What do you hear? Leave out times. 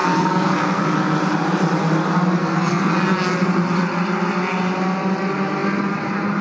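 A field of Volkswagen Gol race cars running on the circuit.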